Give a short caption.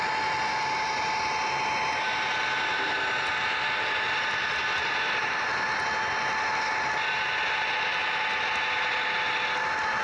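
HO scale model train running along the track: the steady whir of a small electric motor and gearing with wheels rolling on rail, carrying a constant whine.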